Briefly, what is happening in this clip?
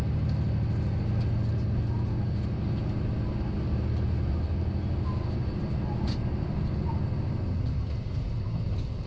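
KiHa 85 diesel railcar on the move, its Cummins diesel engine running with a steady low drone under the rumble of the train, heard from inside the carriage.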